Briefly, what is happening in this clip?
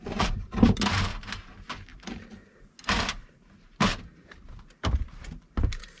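Hand tools clanking and knocking as they are set down and picked up on sheet-metal flashing over a metal roof.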